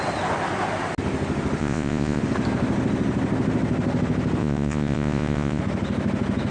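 A motor engine running with a rapid, even low pulsing that comes in suddenly about a second in and grows a little louder.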